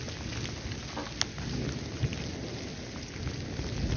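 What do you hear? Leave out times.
Wind buffeting the microphone: an uneven, gusting low rumble.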